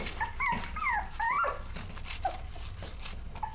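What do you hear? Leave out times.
Six-week-old Cavalier King Charles Spaniel puppies at play, giving many short high-pitched yips and whines that rise and fall in pitch, in clusters with short gaps between them.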